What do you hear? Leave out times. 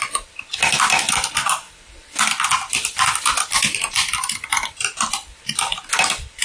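Typing on a computer keyboard in quick runs of keystrokes.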